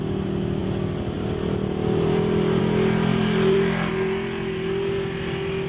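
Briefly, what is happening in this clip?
Engines of several ATVs and side-by-side UTVs driving past one after another on a dirt trail. Their engine notes overlap and drift up and down, swelling as each machine comes close.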